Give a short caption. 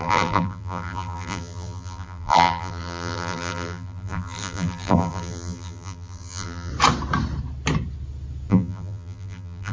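Parts of a Hi-Point 995TS carbine being handled and fitted together on a table: scattered clicks, knocks and rubbing of the polymer stock halves and metal parts.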